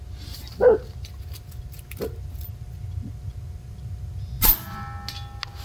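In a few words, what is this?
air rifle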